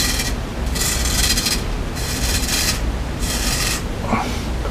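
Ceramic chef knife blade scraping through beard whiskers as it is drawn across the cheek and jaw to shave, in four short strokes with brief pauses between them.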